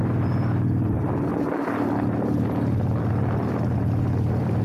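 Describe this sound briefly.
Motorcycle riding at speed: a steady rush of wind noise on the microphone.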